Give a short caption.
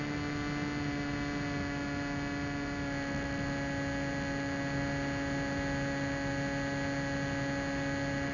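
Tek Sumo foam flying wing's electric motor and propeller running steadily in flight, heard from the onboard camera: a constant buzzing drone with a thin high whine above it, over a rush of air.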